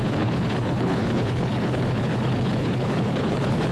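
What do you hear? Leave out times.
B-25 Mitchell bomber's twin radial piston engines running steadily, a constant low engine noise with no change in pitch.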